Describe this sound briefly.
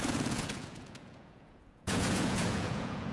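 Loud fireworks explosions: four sudden blasts, each trailing off in a long rumble.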